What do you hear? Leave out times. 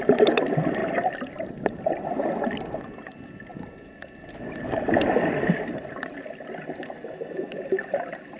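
Underwater sound picked up through an action camera's waterproof housing: muffled water movement that swells up several times, with scattered sharp clicks and a faint steady whine.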